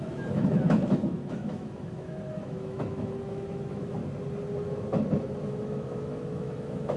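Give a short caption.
JR West 221 series electric train with field-added excitation control running under power, its traction motor and gear whine climbing steadily in pitch as it gathers speed over a rumbling bed of running noise.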